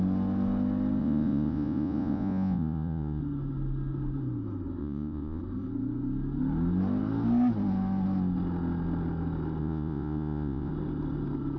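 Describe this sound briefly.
Small motorcycle engine pulling away and picking up speed, its pitch climbing and dropping several times as it revs and eases off.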